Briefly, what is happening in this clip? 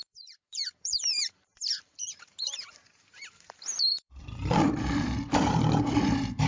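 A string of separate animal sounds.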